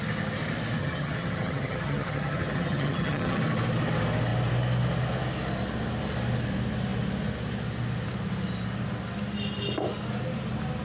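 Steady low engine-like rumble in the background. About nine and a half seconds in there is one short, sharp clink as the steel spring thread clippers are picked up.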